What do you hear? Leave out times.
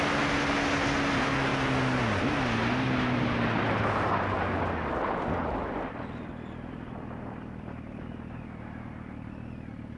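Wind rushing over a helmet-mounted microphone over a sport bike's engine running and slowing.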